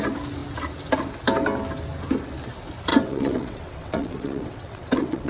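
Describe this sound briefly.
Chopped garlic sizzling in hot oil in a metal wok.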